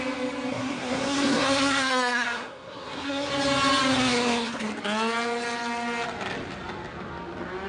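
Several Formula 500 two-stroke race snowmobiles pass one after another at racing speed. Each engine's pitch drops as it goes by.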